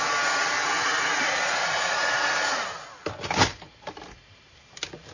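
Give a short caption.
Handheld craft heat gun blowing steadily as it dries wet chalk paste.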